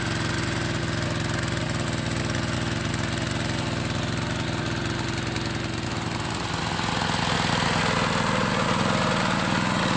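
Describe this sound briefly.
Two-wheel hand tractor's single-cylinder diesel engine running steadily under load as its rotary tiller works through paddy mud.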